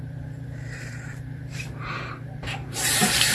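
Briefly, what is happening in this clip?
King C Gillette double-edge safety razor with an Astra blade on its fifth use, scraping through stubble in short repeated strokes across the grain; the blade is still cutting well.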